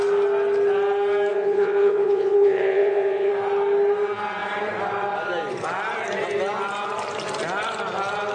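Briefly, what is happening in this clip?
Conch shell (shankh) blown in long, steady held notes for worship.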